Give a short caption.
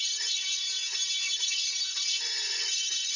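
Floor sander running on old Douglas fir floorboards: a steady high-pitched motor whine over sanding noise.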